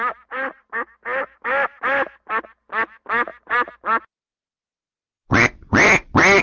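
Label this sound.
duck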